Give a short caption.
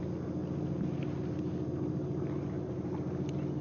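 A steady low mechanical hum of several held tones, unchanging throughout, with a few faint ticks now and then.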